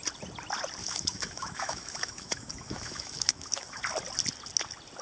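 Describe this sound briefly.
Double-bladed kayak paddle stroking through calm creek water from a sea kayak, alternating sides.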